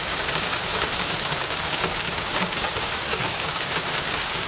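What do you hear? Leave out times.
Heavy downpour mixed with hail, pelting down steadily: a dense, even hiss of drops and hailstones striking paving, pond water and leaves.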